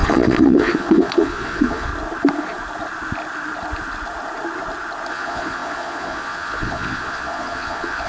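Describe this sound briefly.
Sound picked up with the phone's microphone under water: muffled gurgling and sloshing over a steady hiss.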